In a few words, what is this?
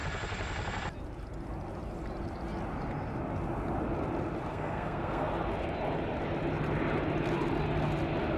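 aircraft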